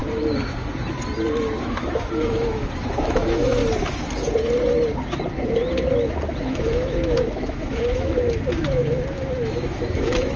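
Domestic pigeons cooing over and over in their loft, a coo a little more often than once a second.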